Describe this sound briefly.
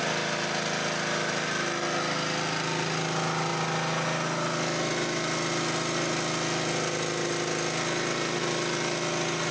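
Chicago Electric 7 hp overhead-valve generator engine running steadily with no load, fuelled on pure hydrogen at a low flow rate; its speed drifts slightly a few times.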